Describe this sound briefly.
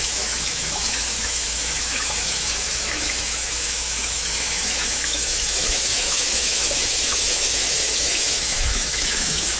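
Kitchen faucet running steadily onto rice in a mesh strainer, the water splashing into a stainless steel sink.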